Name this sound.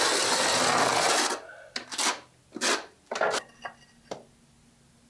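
trowel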